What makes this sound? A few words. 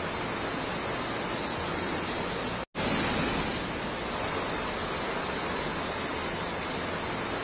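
waterfall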